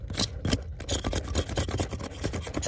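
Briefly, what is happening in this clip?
Wood Steel Knives Snake Eater knife blade scraping rapidly and repeatedly across a prickly pear cactus pad, knocking off the spines.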